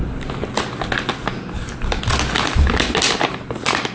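Packaging crinkling and rustling in irregular crackles as hands dig through a beauty sample subscription box to pull out the products.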